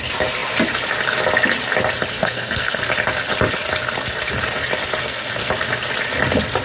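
Tuna steaks and a tuna head frying in hot oil in a nonstick pan: a steady sizzle with many sharp pops as the oil spatters.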